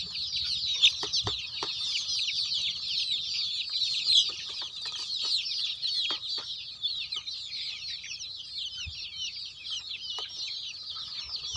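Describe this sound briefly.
A large flock of young country chickens peeping constantly, many high chirps overlapping into one chatter. A few short sharp knocks stand out.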